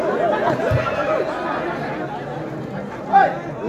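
Crowd of spectators chattering and calling out over one another at a volleyball match, with one louder shout and a sharp knock near the end.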